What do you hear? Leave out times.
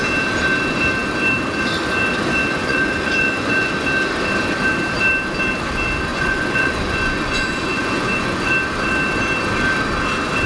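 Freight train of tank cars rolling through a grade crossing: a loud, steady rumble and clatter of wheels on the rails. Over it, the crossing's bell rings on without a break.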